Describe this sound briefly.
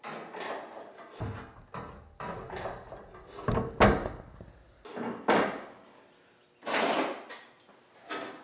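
A loose sheet-metal tail panel being handled and fitted against the rear of a 1968 Ford Mustang coupe body: a string of irregular metal clunks, scrapes and rattles.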